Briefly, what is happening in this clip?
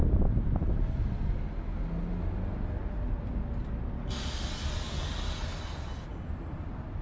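Articulated city bus pulling away from a stop.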